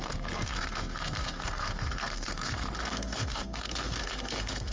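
Plastic packaging crinkling and crackling in a dense, irregular stream as a blind box's contents are handled and cut open.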